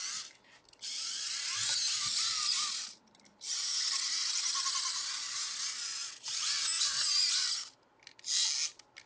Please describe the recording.
Sound effects > Other mechanisms, engines, machines
ROBTMvmt-CU Robot Servo Motors Nicholas Judy TDC
Robot servo motors in various effects, speeds and lengths.
Blue-brand, motor, robot, servo